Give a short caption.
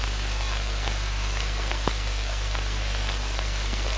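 Steady hiss of blizzard wind and blowing snow over a constant low hum.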